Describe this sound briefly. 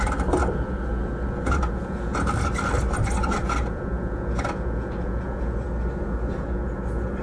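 JR East E217-series commuter train's motor car running.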